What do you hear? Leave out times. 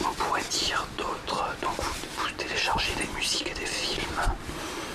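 A man whispering in French in short phrases, with brief pauses between them.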